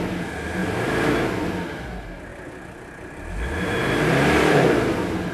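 Mercedes-Benz 300 TD's OM617 five-cylinder turbo diesel, heard at the tailpipe, revved up and let back down several times; the longest and loudest rev climbs about three and a half seconds in and falls away near the end.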